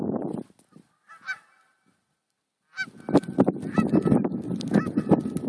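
A flock of Canada geese honking: a few calls about one and a half seconds in, then a loud chorus of many geese calling over one another from about three seconds on. A second-long burst of noise comes right at the start.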